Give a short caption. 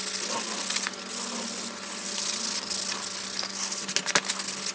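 Hand scraping and sanding on a small black bench-grinder housing part.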